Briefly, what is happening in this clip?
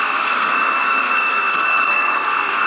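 Model trains running at full speed round the layout: a steady high motor whine over an even hiss of wheels on the track.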